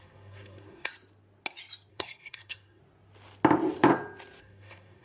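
Metal fork clinking and scraping against a glass salad bowl while sautéed cèpe mushrooms are spread over lettuce. First come a few sharp separate clinks, then a louder scrape and rustle about two-thirds of the way in.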